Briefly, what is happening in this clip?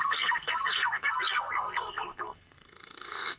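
Green pigeon (punai) call played as a lure.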